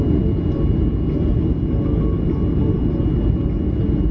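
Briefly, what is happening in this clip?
Inside the cabin of a Boeing 737-800 taxiing: steady rumble from its CFM56-7B engines at low taxi thrust.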